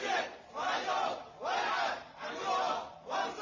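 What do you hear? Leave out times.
A group of men chanting in unison.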